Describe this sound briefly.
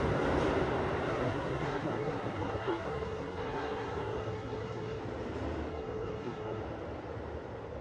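Sanyo 5000 series electric train running through an underground station at speed without stopping, giving a loud, steady noise of wheels and motors.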